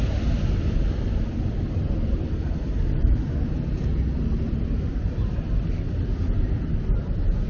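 Steady wind rumble on the microphone, a low even roar with a fainter hiss above it, as the recorder moves along.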